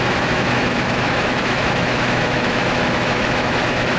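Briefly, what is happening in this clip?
Small propeller aircraft's engine and propeller running steadily in flight, heard loud from inside the cabin: a constant low hum under an even rushing noise.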